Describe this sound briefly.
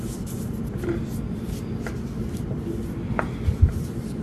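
A cloth towel rubbing and wiping over the steel frame and cylinder of a .22 revolver.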